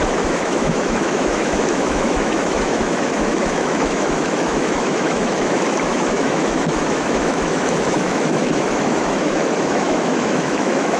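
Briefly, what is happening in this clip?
Shallow mountain river rushing steadily over a rocky riffle.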